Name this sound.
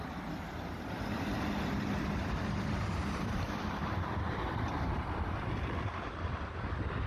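truck horn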